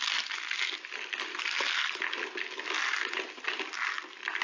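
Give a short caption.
Dry soap chips and shards crunching and crackling as hands scoop and squeeze them. It comes in three long spells with silent gaps between.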